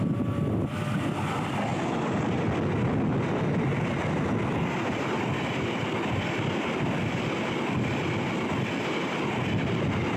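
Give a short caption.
Passenger train passing close by.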